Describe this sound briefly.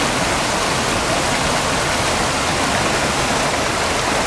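Rain-swollen creek rushing over rocks in a steady, even roar of water.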